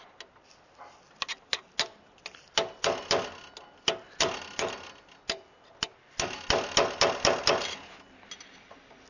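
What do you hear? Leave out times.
A wrench ratchets on the bearing-cap bolts of a 1948 Chevrolet torque-tube U-joint.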